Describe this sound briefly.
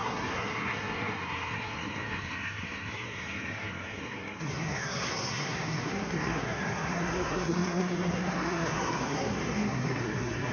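Motorcycle riding at highway speed: its engine hums steadily under road and wind noise.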